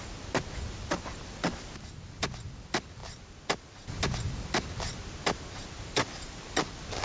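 A short-handled digging hoe chopping into dry, stony ground, about a dozen sharp strikes coming at a steady pace of roughly one every half second or so.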